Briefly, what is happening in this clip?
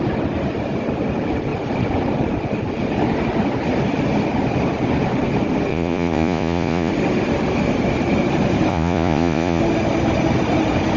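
Metro train pulling into the station: a steady rumble of wheels on rails, with a whine that falls in pitch as the train slows.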